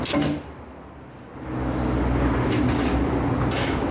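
A short burst from an air impact wrench on a rusty, spring-loaded exhaust bolt about a third of a second in, followed from about one and a half seconds in by a steady low rumble.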